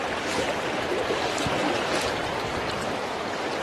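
Steady rush of flowing stream water, with a few faint ticks and a short click near the end.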